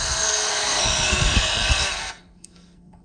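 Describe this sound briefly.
Milwaukee M18 Force Logic cordless brushless press tool running a crimp cycle on a copper press fitting.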